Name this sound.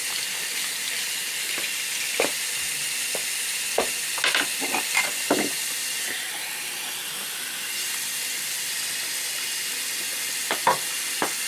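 water tap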